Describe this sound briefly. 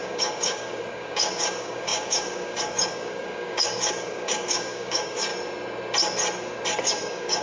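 Valve refacing machine's grinding stone running with a steady hum while the stem tip of a new Model T valve is swept across it, grinding the stem to length.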